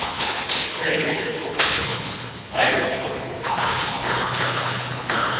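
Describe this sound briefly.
Table tennis ball clicking off rubber paddles and the tabletop in quick exchanges during rallies, with voices talking between points.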